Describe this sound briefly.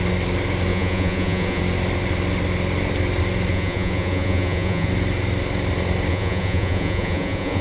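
Motorboat engine running steadily at towing speed, a low even drone with the hiss of the churning wake behind the boat.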